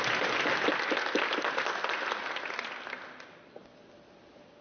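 Audience applauding in an auditorium, the clapping thinning and dying away about three and a half seconds in.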